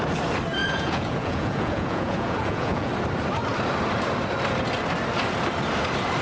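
Mine train roller coaster train rolling along its steel track, a steady rumble and clatter of wheels on rail.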